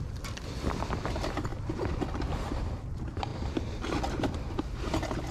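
Low rumble of wind on the microphone, with a scatter of small clicks and rustles from handling the fishing rod and line, starting about half a second in.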